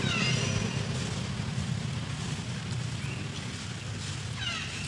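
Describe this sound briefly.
Macaque calls.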